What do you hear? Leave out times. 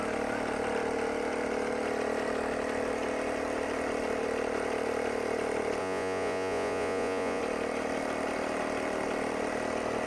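Ultralight aircraft's engine and propeller running steadily on the ground.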